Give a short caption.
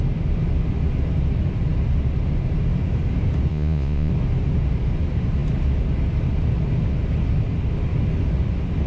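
Steady low rumble inside an Airbus A320 cockpit as the airliner rolls down the runway after landing.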